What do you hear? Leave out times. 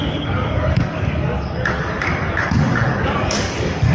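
Indoor volleyball play in a large gym.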